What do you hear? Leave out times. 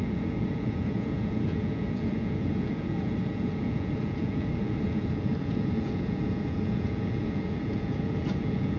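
Cabin noise inside a jet airliner taxiing after landing: the steady rumble of the engines at taxi power, with a few thin, steady whining tones over it.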